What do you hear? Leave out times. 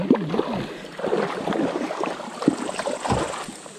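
A small Guadalupe bass splashing in shallow water at the riverbank as it is reeled in on a spinning rod, with water sloshing and a few sharp knocks from handling.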